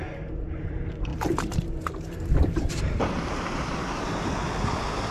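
Fishing boat's engine running with a steady low hum. A few sharp clicks and knocks come between about one and two and a half seconds in, and then a steady rushing noise of wind and water sets in.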